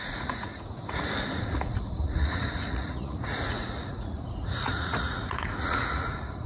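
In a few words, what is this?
breathing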